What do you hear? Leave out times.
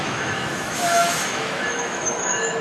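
NJ Transit push-pull commuter train arriving at a station platform.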